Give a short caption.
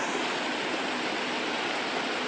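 Rushing, churning water from a cargo ship's propeller wash.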